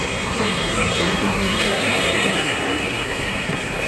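Steady street noise with a motor vehicle engine running, mixed with the hiss of spinach pakoras frying in a large kadhai of hot oil.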